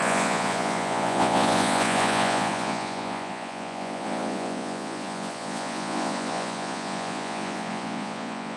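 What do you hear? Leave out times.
Road traffic on a city street, picked up by a smartphone's built-in microphone.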